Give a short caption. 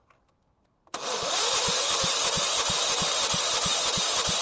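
Electric starter cranking a 13.5 hp overhead-valve lawn-mower engine with a compression gauge in the plug hole.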